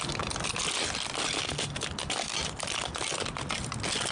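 A model toy car being crushed under Nike Air Max 90 sneakers on asphalt: a dense, continuous crackling and crunching of its pieces breaking and grinding underfoot.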